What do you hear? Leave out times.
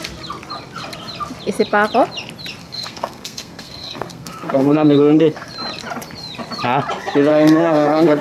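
Chickens clucking and calling.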